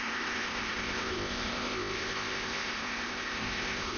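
Honda Civic's four-cylinder engine idling and surging, its revs rising and falling on their own, peaking about one and a half seconds in and again near the end. The idle is hunting, which the owner believes came from not bleeding enough air out of the cooling system.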